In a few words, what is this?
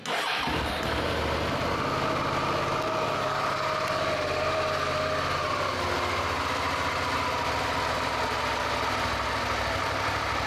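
motorcycle engine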